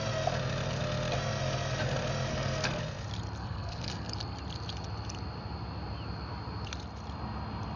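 A gas-powered 22-ton log splitter's engine running steadily, with a few sharp knocks. It stops abruptly about two and a half seconds in, leaving a quieter outdoor background with light clicks and taps as canned diced tomatoes are poured into a steel wok.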